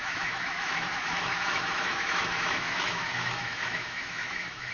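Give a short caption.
Model steam locomotive (Train Line 45 HSB Mallet, 45 mm gauge) running on its track: the motor and gearing whir together with the fan of its pulsed smoke generator, which puffs in time with the wheels.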